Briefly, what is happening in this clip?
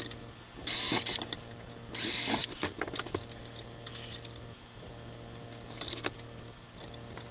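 Cordless drill/driver running in a dozen or so short bursts, some with a whine, driving small machine screws to fasten a Tortoise switch machine to its plastic bracket. A few sharp clicks of parts being handled come before it.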